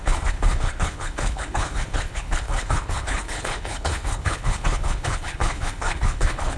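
A paintbrush scrubbing and tapping oil paint onto a canvas: a run of short, irregular scratchy strokes.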